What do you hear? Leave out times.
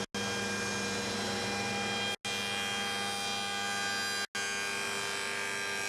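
Hauncher notching machine running with a steady, many-toned hum from its motor and cutter heads while a stack of beehive box boards is fed in.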